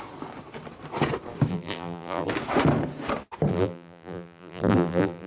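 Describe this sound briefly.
Corrugated cardboard scraping and rustling as a boxed phone media kit is slid out of its shipping carton.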